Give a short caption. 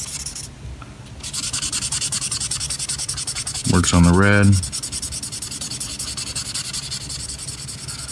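Felt-tip colorless blender marker (Winsor & Newton Pigment Marker) scrubbing back and forth over thin marker paper in quick short strokes, blending laid-down colour.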